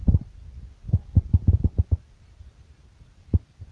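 A series of low, dull thumps: one just after the start, a quick run of about seven in the middle, and a single one near the end.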